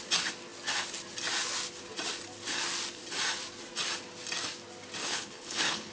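Fingers rubbing and squeezing oiled coarse breadcrumbs and sesame seeds on a ceramic plate: a repeated scratchy rustle, about two to three strokes a second. A faint steady hum runs beneath.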